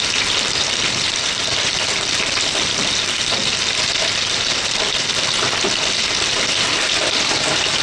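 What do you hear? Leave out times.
A block of butter melting and sizzling in a frying pan.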